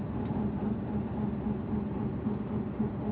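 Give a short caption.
Diesel locomotive engine idling, a loud, even hum that stays the same throughout.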